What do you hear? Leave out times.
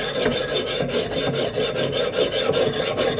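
Coarse green silicon carbide sharpening stone on a guided knife sharpener, stroked rapidly back and forth along a steel knife blade wetted with a little oil: continuous grinding strokes as the bevel is levelled.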